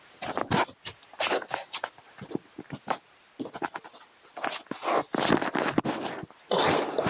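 Handling noise: irregular rustling and scraping as the phone and nearby objects are moved, in uneven bursts, with a few sharp clicks about five to six seconds in.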